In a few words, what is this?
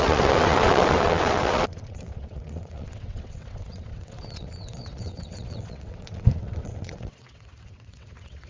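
rain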